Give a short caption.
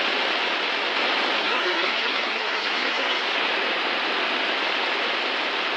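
A steady, even hiss with no bangs, pops or crackles.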